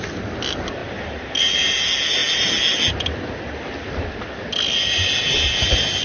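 Fishing reel ratcheting and whirring in three bursts of a second or so each, with pauses between, while a fish is on the line.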